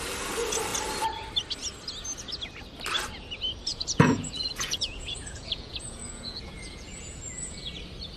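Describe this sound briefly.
Small birds chirping throughout.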